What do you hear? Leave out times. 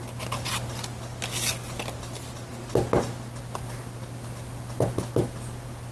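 Small round rubber stamp being inked on an ink pad and pressed onto paper tags: scattered light taps and clicks.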